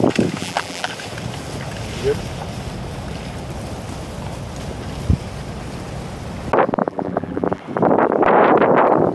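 Tall grass rustling and brushing close to the microphone as a Marine in full kit walks through it. It is loud at the start, drops to a quieter wind-like hiss with a few faint clicks, then comes back loud in the last three seconds.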